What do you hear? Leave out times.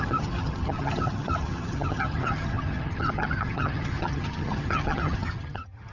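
Ducks giving soft begging calls: many short, repeated notes in quick succession over a steady low background noise.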